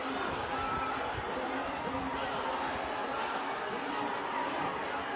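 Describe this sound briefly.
Racetrack crowd shouting and cheering through a horse race's stretch run.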